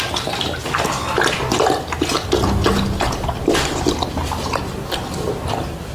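Siberian husky lapping water from a steel bowl: a quick, irregular run of wet laps and slurps that thins out near the end.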